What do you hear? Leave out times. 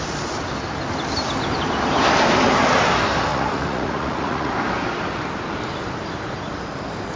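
Outdoor background noise.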